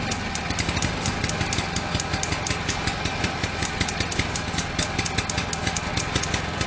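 An engine running steadily, with a rapid, uneven clatter of sharp ticks over a low hum.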